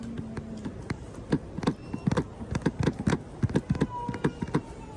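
A quick, irregular run of around fifteen sharp knocks or taps, starting about a second in and stopping shortly before the end. A faint high tone slides slowly down near the end.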